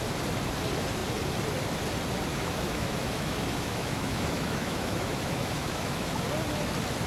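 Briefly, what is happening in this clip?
Steady, even outdoor background noise like a hiss.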